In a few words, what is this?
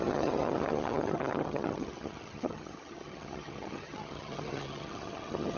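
motorbike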